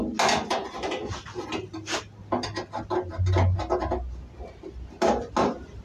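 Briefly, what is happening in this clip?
Irregular metallic clanks, taps and rattles of a sheet-metal two-burner gas stove frame being handled on a metal worktable, with a long tool poked through the side of the frame.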